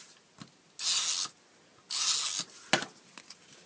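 Adhesive tape runner drawn twice along a paper strip, each pass a half-second rasping hiss, then a light click as the card is pressed down or the runner set down.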